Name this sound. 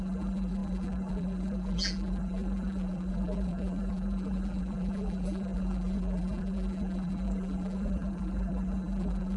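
parrot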